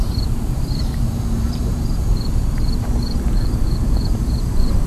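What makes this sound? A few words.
insect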